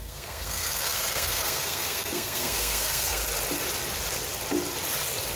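Okra, onion and tomato sizzling steadily in oil in a nonstick frying pan, with a few light knocks of the spatula stirring it. The sizzle builds up about half a second in.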